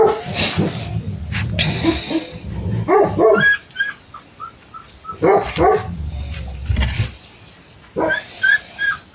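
Central Asian Shepherd (alabai) puppy whining and yelping in several short bouts, with thin high whimpers between them.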